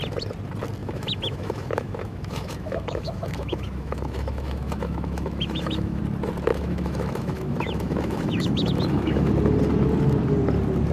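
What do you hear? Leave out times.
A brood of ducklings peeping, with many short high peeps scattered throughout, over a low steady background hum.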